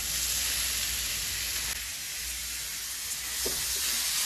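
Finely chopped onions sizzling in hot oil in a frying pan: a steady, quiet hiss.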